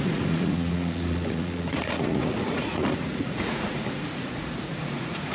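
Several light knocks and clunks, then one loud thump near the end, from a man working on a pickup's Go Fast Camper shell, its pop-top lowered and its rear hatch swung open. A steady rush of wind runs underneath.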